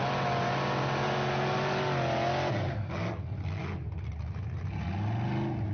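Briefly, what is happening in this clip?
Off-road truck engines revving hard under load during a strap recovery from a mud hole.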